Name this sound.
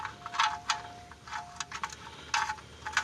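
drain bolt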